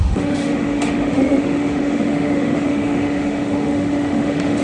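Low car-interior rumble that cuts off abruptly just after the start, then a steady electric hum with one constant low tone over a hiss, and a few faint clicks.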